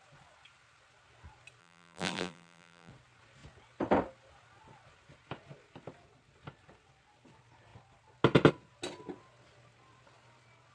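Wooden spatula stirring diced eggplant and chicken in a frying pan: scattered knocks, scrapes and clatters of utensils against the pan, the loudest about one and a half, three and a half and eight seconds in, over a low steady hum.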